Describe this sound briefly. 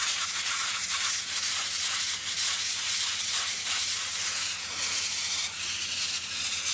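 High-pressure wet abrasive blasting: the water-and-grit jet from a Sandbot blaster's 6.5 mm nozzle hisses loudly and steadily over the constant low drone of an Atmos PDK 33 towable diesel air compressor running under load.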